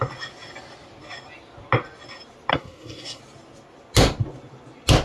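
Paddle slapping a block of clay to beat it into shape: a handful of spaced slaps, the two loudest near the end.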